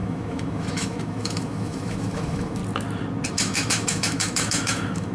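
A handheld solder sucker (desoldering pump) being handled and worked, giving a quick run of sharp plastic clicks, about five a second, over a low steady hum; the pump is full of sucked-up solder.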